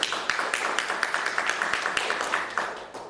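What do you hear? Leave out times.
Audience applauding, many hands clapping quickly.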